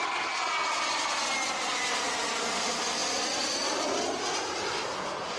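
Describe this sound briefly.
USAF Lockheed Martin F-35A jets, each with a single Pratt & Whitney F135 turbofan, flying past overhead and coming round to land. The result is loud, continuous jet noise with a swirling, phasing quality as they pass.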